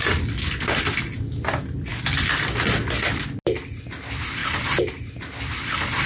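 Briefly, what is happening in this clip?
Cardboard treat advent calendars being nosed and scraped at by a greyhound and a cat: irregular scratchy rustling and crinkling.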